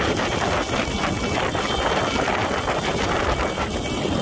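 Motorcycle engine running steadily under way, heard from a moving motorcycle, mixed with road and wind noise.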